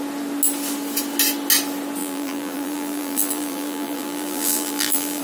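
A steady low hum, with a handful of short, sharp clicks and light clinks scattered through it.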